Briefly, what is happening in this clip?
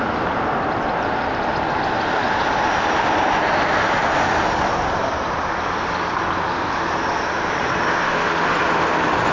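Double-deck regional trains rumbling across a railway bridge, blended with steady road traffic.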